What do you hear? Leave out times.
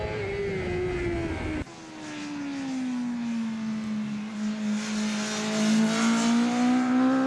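BMW S1000RR's inline-four engine running at high revs on a racetrack, in several clips cut together. The pitch dips and rises with throttle and gear changes, one stretch is quieter and farther off, and the sound breaks off abruptly at each cut.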